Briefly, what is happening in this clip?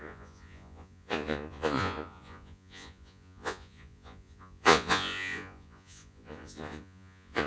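Scattered knocks, clunks and brief rustling of objects being handled at close range.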